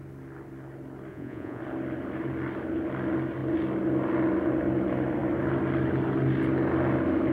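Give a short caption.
A low, rumbling drone from the ballet's recorded score, with a few held low tones under a rough noisy wash, swelling steadily louder.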